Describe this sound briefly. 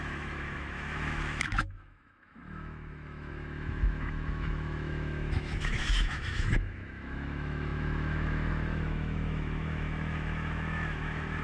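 CFMOTO CForce 500S ATV's single-cylinder engine running under throttle, its pitch falling and rising a few times with speed.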